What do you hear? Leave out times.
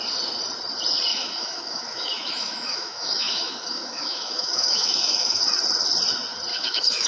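Birdsong over a steady chirring of insects.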